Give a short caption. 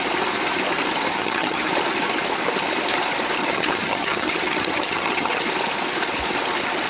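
Spring water spilling from a stone-built outlet and running over rocks in a steady trickle.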